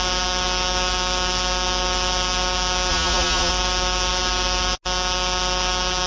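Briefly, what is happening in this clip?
Steady electrical hum, a buzz of many evenly spaced tones with a high hiss over it, unchanging throughout.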